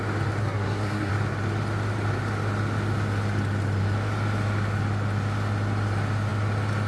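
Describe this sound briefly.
Heavy diesel construction machinery running steadily: a constant low engine hum with no revving or breaks.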